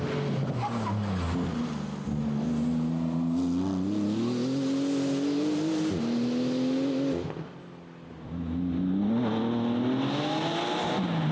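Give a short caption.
Porsche 911 GT2 RS's twin-turbo flat-six driven hard, its revs climbing and dropping again and again through gear changes and lifts.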